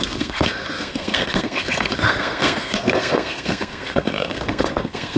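Thin cardboard product box being torn open along its perforated tear strip: irregular crackling rips and small clicks of paperboard, with the rustle of the box being handled.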